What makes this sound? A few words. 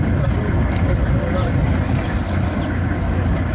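voices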